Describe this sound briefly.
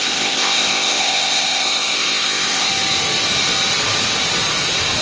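Strong storm wind rushing steadily through trees.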